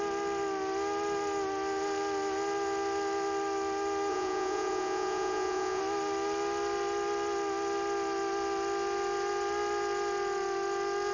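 A 250-size FPV racing quadcopter's electric motors and propellers whining steadily, heard from its onboard camera, with the pitch wavering slightly as the throttle changes. A thin, steady high tone sits above it.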